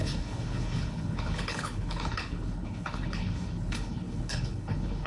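Scattered light clicks and taps of things being handled on a kitchen counter, with a louder knock at the start and another about five seconds in.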